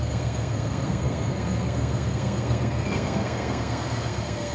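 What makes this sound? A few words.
diesel locomotive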